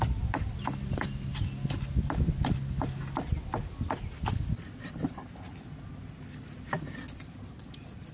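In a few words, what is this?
knife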